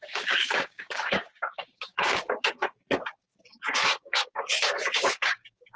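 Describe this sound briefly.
Rustling and scraping of things being handled at a desk close to the microphone, in short irregular bursts with a few sharp clicks.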